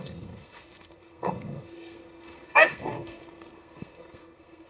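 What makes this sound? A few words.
dog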